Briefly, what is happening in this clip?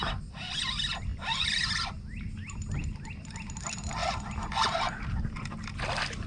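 Outdoor ambience of a steady low rumble, like wind on the microphone.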